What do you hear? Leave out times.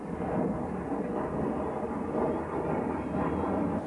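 Saab JA 37 Viggen fighter's Volvo RM8B afterburning turbofan heard in a display flight, a continuous jet roar.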